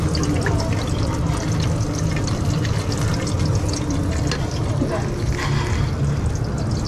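Food frying in a commercial kitchen: a steady sizzle over a constant low hum, with one sharp clink about four and a half seconds in.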